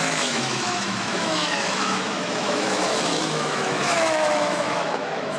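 GT race cars at full speed passing down a straight, their engine notes blending over a steady rush of noise; one car passes loudest about three and a half seconds in, its engine note dropping in pitch as it goes by.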